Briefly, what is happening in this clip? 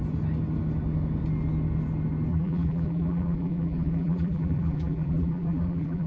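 Steady cabin drone of a Boeing 737-800 standing with its CFM56-7B engines idling: a constant low hum at one unchanging pitch over a rush of air.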